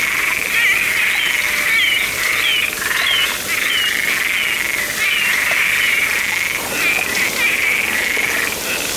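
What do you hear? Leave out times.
A steady, high chorus of calling animals.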